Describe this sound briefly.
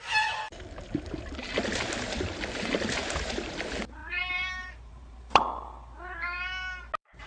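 A run of animal calls.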